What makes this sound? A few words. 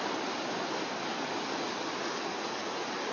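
floodwater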